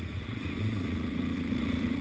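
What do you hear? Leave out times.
Yamaha Raptor 700 quad's single-cylinder four-stroke engine running under load on a rough track, the throttle opening and closing in surges.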